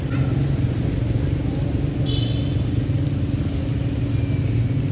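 Steady low rumble with a constant hum, like a motor running, and a short high chirp about two seconds in.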